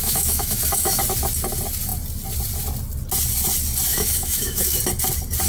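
Brittle dehydrated cabbage shreds rustling and crackling against a stainless steel canning funnel as they are poured and pushed through by hand. The crackling comes as many quick dry clicks, with a short lull about three seconds in, over a steady low hum.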